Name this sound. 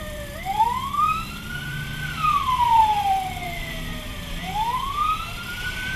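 siren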